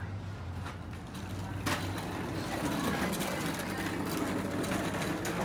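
City street sound: a low steady traffic engine hum, a sharp knock about two seconds in, then passers-by talking close by as they walk past.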